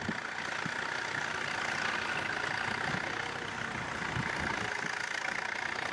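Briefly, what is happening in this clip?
1939 Allis-Chalmers Model U tractor's four-cylinder engine running steadily under load as it pulls a trailed plough.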